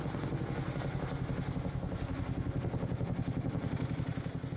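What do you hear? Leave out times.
RAF Chinook HC2/3 tandem-rotor helicopter flying close overhead: the rapid, steady chop of its two three-bladed rotors over a thin, high turbine whine from its twin Lycoming T55 turboshaft engines.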